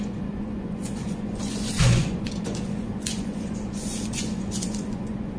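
Paper pattern pieces being handled and slid about on a paper-covered table: a series of short rustles and scrapes, with one sharper knock about two seconds in. A steady low hum runs underneath.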